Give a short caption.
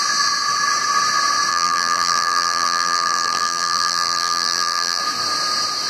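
Chorus of male cicadas singing: a steady, unbroken high-pitched drone made of several held tones.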